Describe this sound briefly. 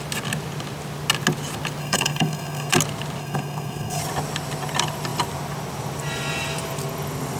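Quick clusters of clicks, taps and rattles from hand tools and parts inside the open car door as the window regulator is worked on, over a low steady hum.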